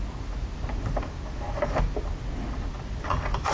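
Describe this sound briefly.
Light metallic clicks and taps of a mechanical push-button code lock's inside lever assembly being seated against the door.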